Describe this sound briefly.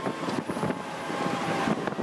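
Cab noise of a Pierce Arrow XT aerial ladder truck on the move: engine and road noise with constant rattling and clattering of the cab, and a faint whining tone that slowly drops in pitch.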